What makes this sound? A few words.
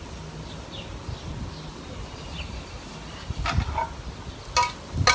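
pot clinks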